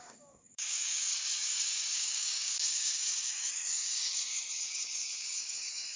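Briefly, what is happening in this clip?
Pressure cooker on a wood fire venting steam.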